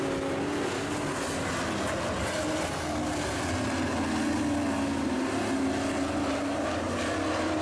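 Dirt-track race trucks' engines running hard around the oval, their pitch rising and falling as they go through the turns.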